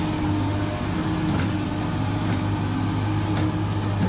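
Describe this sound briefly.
Caterpillar M318C wheeled excavator's diesel engine running steadily under load as the boom and bucket dig into a pile of soil.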